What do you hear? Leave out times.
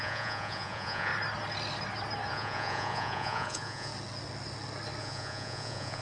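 A GE diesel-electric freight locomotive running under power as it passes, with a steady low engine drone, and the rumble of its freight cars rolling on the rails following behind. A thin steady high tone and a few faint bird chirps sit over it.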